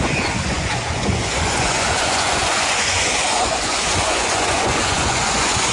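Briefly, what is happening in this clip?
Small waves breaking and washing up a sandy shore, with wind gusting on the microphone.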